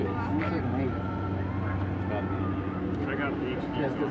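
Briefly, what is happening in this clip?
Steady low drone of an engine running at an even speed, with indistinct voices over it.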